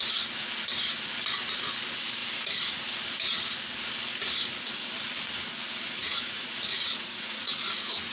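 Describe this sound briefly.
Cabbage and onion sizzling in a hot steel wok, stirred and tossed with a metal ladle that scrapes and ticks against the pan.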